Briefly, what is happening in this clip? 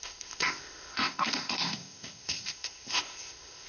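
Four-jaw lathe chuck being tightened up: a series of irregular sharp metallic clicks and knocks as the chuck key works the jaw screws.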